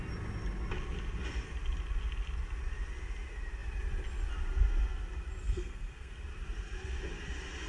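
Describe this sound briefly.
Natural-gas garbage trucks running in the street: a steady low engine rumble.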